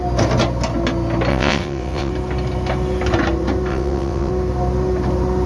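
JCB 3DX backhoe loader's diesel engine running under load, with a steady hydraulic whine that shifts slightly in pitch as the backhoe arm and bucket move through the soil. Scattered knocks and scrapes come from the bucket and linkage, mostly in the first couple of seconds.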